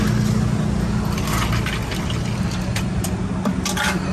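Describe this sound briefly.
A plastic ladle stirs and scoops iced chocolate drink in a plastic dispenser jar and pours it into a plastic cup, with sharp knocks and clinks.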